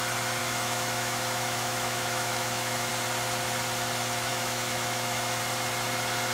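Steady low electrical hum with several faint steady tones above it, unchanging throughout. A couple of faint clicks come near the end.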